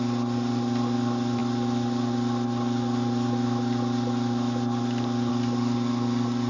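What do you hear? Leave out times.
Strauch Mad Batt'r electric drum carder running steadily, a constant motor hum, while carding dog hair.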